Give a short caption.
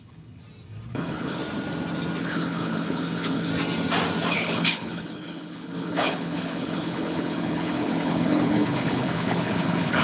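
Abrasive chop saw with a motor-driven cut-off disc, running and grinding through steel bar stock in several separate cuts. A steady motor hum alternates with harsher, brighter grinding noise.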